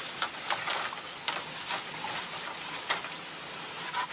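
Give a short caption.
A hand saw cutting through green bamboo stalks in quick back-and-forth strokes, with short pauses between runs.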